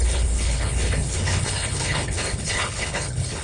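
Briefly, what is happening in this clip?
Light, irregular clicks and taps of a socket on a long extension being turned by hand to back out the fuel-tank fasteners, over a steady background hiss.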